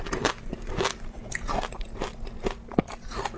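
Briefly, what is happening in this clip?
Biting and chewing a frozen log of shaved ice coated in passion fruit pulp, close up: a dense run of crisp, irregular crunches and crackles as the ice breaks between the teeth. A faint steady hum sits underneath.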